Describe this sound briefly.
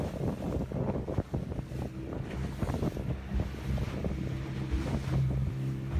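A small motorboat under way: its engine runs with a steady hum while wind buffets the microphone and choppy water splashes against the hull.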